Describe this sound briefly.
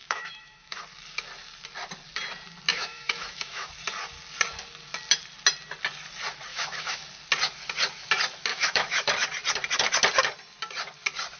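Flat metal spatula repeatedly scraping and stirring egg masala around a metal kadhai, the oil sizzling underneath on low heat.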